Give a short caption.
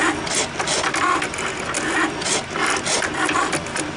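Cricut cutting machine running a cut: its carriage and rollers make an abnormal rough grinding noise, continuous with rapid irregular clicks throughout, a sign that something in the machine is not right.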